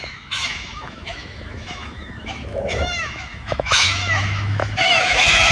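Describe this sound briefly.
Birds calling outdoors.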